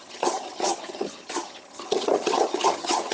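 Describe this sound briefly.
A metal utensil stirring and scraping through a thick, wet wheat-gluten dough in a stainless steel bowl, with irregular clinks of metal on metal.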